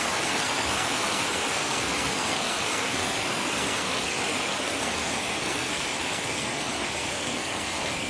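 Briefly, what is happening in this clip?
A small waterfall cascading down a rock face into a pool: a steady rush of falling, splashing water.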